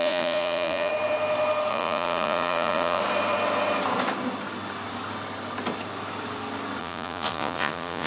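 Metal lathe turning a steel bar, with a steady whine and cutting hiss on material that cuts poorly; the cutting hiss ends about a second in and the whine stops about four seconds in, leaving a lower hum. A few sharp metal clicks follow as the tool post is handled.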